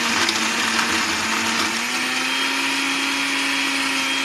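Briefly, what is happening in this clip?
Countertop blender running, crushing ice with pop and ice cream for a smoothie.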